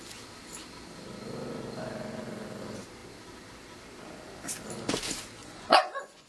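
Small dog growling low for about a second and a half, then a single short, sharp bark about six seconds in.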